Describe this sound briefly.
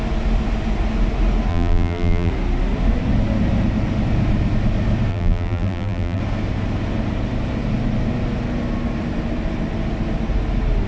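Inside a 2013 Mercedes-Benz Citaro O530G articulated bus with a Voith automatic gearbox, under way: a steady engine and drivetrain drone with road noise.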